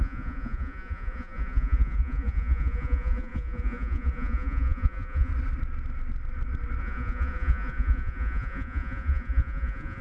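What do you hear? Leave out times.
Valtra N101 tractor's diesel engine running steadily under load, heard from inside the cab: a deep drone with a steady whine above it.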